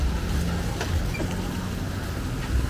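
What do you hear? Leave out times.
Passing motor traffic: engines rumbling and swelling as vehicles go by, several times over.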